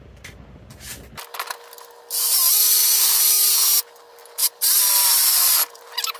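A small high-speed power tool spinning steadily and cutting down an intake manifold vacuum-port fitting, with three loud bursts of grinding as the tool bites: about two seconds in, about five seconds in, and near the end.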